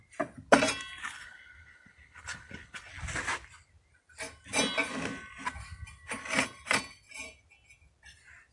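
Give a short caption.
Irregular knocks and clinks as a brick and the wooden pendulum arm of a homemade angle-grinder brick-cutting jig are handled, moved and set down, with the grinder not running.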